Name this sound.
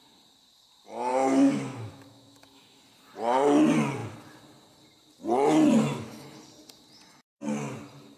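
tiger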